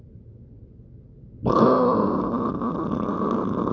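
A loud, rough growling vocal noise from a person, starting suddenly about halfway in and held for a couple of seconds.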